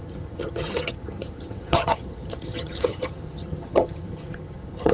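Handling of a cardboard trading-card box and the cards inside it: soft rubbing and sliding, with a few light taps and one sharp click about four seconds in.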